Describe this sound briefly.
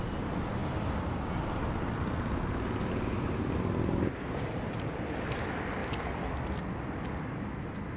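City street traffic: a steady rumble of cars on the road.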